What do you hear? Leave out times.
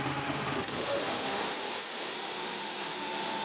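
Small single-cylinder go-kart engine running steadily.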